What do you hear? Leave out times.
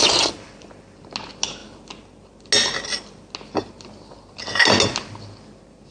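Close-miked eating sounds.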